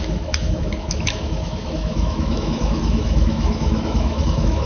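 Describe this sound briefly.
Austin A35's BMC A-series four-cylinder engine running steadily at idle, heard from inside the cabin, with its cylinder head newly refitted.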